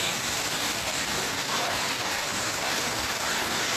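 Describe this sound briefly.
Steady hiss of water after a flood-bringing typhoon, with a few faint bird chirps over it.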